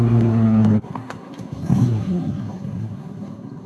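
Peugeot 205 GTI's four-cylinder petrol engine heard from inside the cabin, a loud steady note while driving, cut off abruptly about a second in. Then the engine is heard more quietly: it revs up briefly around two seconds in and fades away.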